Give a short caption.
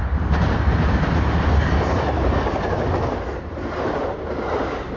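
Amtrak Southwest Chief passing at speed behind two GE P42DC Genesis diesel locomotives.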